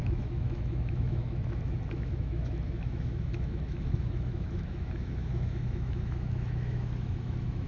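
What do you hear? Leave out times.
An engine running steadily: a low rumble with a fast, even pulse.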